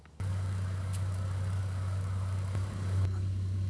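Pickup truck engine idling, a steady low hum that comes in suddenly about half a second in.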